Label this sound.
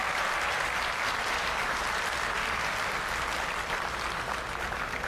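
audience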